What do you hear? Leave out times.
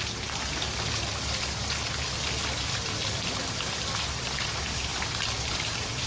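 Steady patter of falling water drops, with many small scattered ticks over a low hum.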